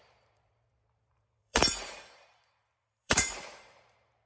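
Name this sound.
pistol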